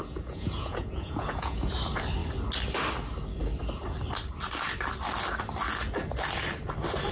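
Close-miked eating sounds: chewing with sharp crisp clicks and crunches, then a dense run of crunching bites into a small raw red onion in the second half.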